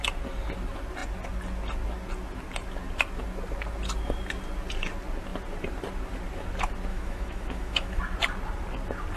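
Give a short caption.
A person chewing and biting into small pan-fried buns close to the microphone, with irregular mouth clicks and smacks.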